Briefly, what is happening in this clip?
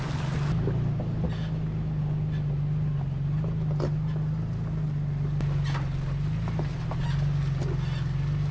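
A motor running steadily, a low drone with a slightly wavering pitch.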